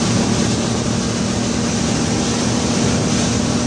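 Twin 2006 Yamaha 250 four-stroke outboards running steadily at high speed, around 4,400–4,600 rpm, a constant engine drone over a continuous rush of wind and water.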